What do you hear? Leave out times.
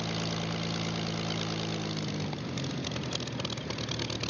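Yakovlev Yak-3 fighter's piston engine running as the aircraft taxis.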